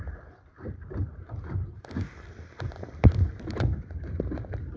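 Wind buffeting a phone's microphone inside a plastic dry bag: irregular low rumbling thumps, with scattered sharp crackles mostly in the second half.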